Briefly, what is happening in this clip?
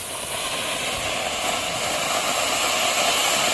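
Anar (flower pot) firework fountains spraying sparks with a steady, loud hiss.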